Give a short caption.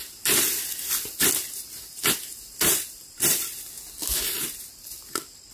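Bamboo being struck with a hand tool.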